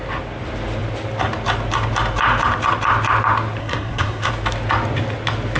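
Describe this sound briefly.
Small kitchen knife chopping garlic on a wooden cutting board while mincing it fine.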